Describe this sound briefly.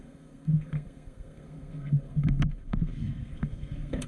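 A boat's motor running at a steady pitch, with scattered knocks and thumps over it.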